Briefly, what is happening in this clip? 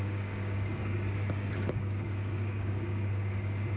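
Steady, loud, low mechanical hum of running machinery.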